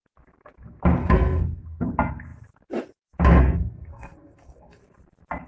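A spatula scraping and knocking against a stainless-steel pan as chicken in tomato paste and oil is stirred and sautéed (bhuna). There are four sharp scrapes and knocks, the loudest about three seconds in, with fainter scraping between them.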